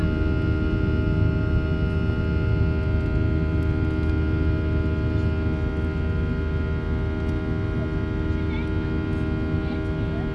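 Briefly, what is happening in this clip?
Cabin noise of a Boeing 737-800 climbing just after takeoff, heard from inside by the wing: its CFM56-7B turbofans at climb thrust give a steady hum of many fixed tones over a low rumble.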